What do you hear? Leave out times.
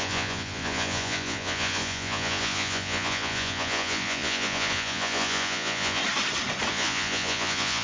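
Passenger coaches of a train rolling past at speed, wheels clattering over the rail joints.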